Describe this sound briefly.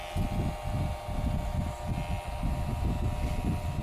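Electric hair clippers running with a steady buzzing hum while cutting the short hair at the lower back of the head and nape, partly clipper-over-comb. Uneven low rumbling comes and goes beneath the hum.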